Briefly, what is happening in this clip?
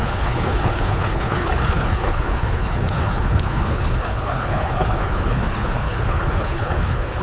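Wind buffeting the action camera's microphone and road noise from travelling along a street, with a faint tone that slowly falls in pitch.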